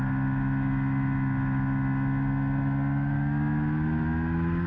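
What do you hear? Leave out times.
A 2019 Ducati Panigale V4's 1103 cc V4 engine under race load, heard from a camera mounted on the bike.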